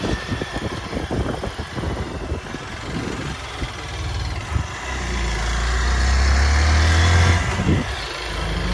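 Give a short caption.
Motorbike engine running while riding along a road.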